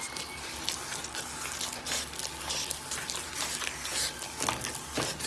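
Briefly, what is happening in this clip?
Potato masher working through mashed potatoes in a pot, with a few light knocks of the masher against the pot.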